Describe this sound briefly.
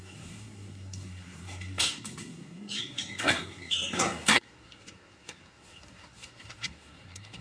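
Sharp clicks of pliers cutting and handling a wire at a ceiling fan's mounting. After an abrupt cut, scattered small clicks and taps of work on the fan follow over a low steady rumble.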